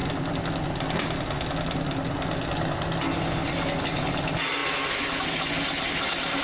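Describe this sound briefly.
Drill press running with its bit cutting a plug-weld hole through an oiled steel plate.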